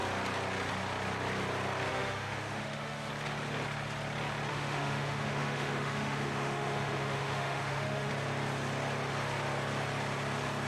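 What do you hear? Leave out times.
Large tractor-mounted wood chipper chipping branches and small trunks, with a steady engine drone under dense cracking and splintering of wood.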